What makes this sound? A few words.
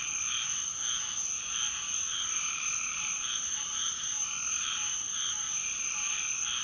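frogs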